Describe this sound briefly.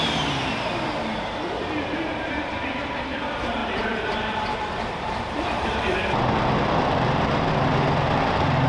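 Pro Stock pulling tractor's turbocharged diesel engine at full power down the track.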